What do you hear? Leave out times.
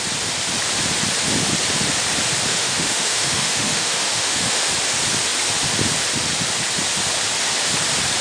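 Waterfall crashing down a rock face onto boulders: a loud, steady rush of falling water, with uneven low rumbles beneath it.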